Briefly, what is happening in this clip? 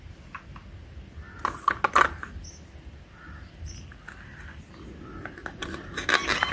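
Plastic toy knife and toy food pieces clicking and tapping against a plastic cutting board, in scattered sharp taps.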